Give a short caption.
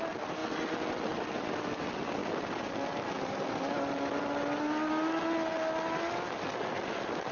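JSB1000 racing superbike engine at full race pace, its pitch climbing, holding and dropping several times as the rider works the throttle and gears through a run of corners, over heavy wind rush.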